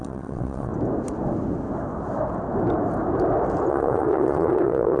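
Mitsubishi F-2 fighter's single F110 turbofan engine heard in flight: a deep jet rumble that grows louder about three seconds in as the jet closes in.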